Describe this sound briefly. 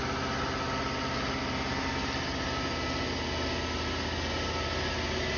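Cummins QSK50 V16 diesel engine of a 2250 HP frac pump unit running steadily, with its transmission in gear and the pump driveline turning.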